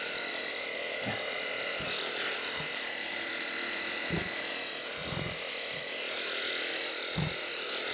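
Electric sheep-shearing handpiece running steadily as it cuts through a Texel ram's fleece, a steady high hum with several soft low thumps scattered through it.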